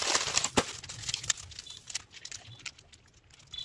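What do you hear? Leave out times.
Plastic instant-noodle packets crinkling and being torn open, with scattered crackles and clicks.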